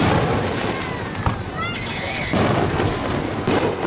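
Fireworks going off: a loud burst at the start, a sharp crack about one and a half seconds in, and two more bursts in the second half, with short whistles in between.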